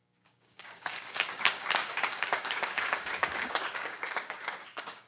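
Audience applauding: clapping swells about a second in, holds for around four seconds, then thins out and stops near the end.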